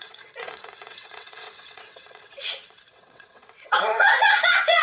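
A hamster's plastic exercise ball rattles faintly as it rolls; about four seconds in, a person breaks into loud giggling laughter.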